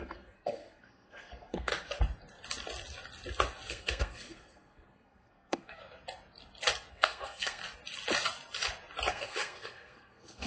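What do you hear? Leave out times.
Foil-wrapped trading card packs and their cardboard boxes being handled: irregular crinkling and crackling of the foil, with small taps and clicks as packs are pulled out and set down on a table, coming in bunches with short pauses.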